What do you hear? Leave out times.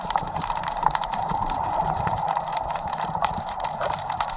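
Underwater ambience picked up by a camera in its housing: a constant crackle of fine clicks over a steady hum.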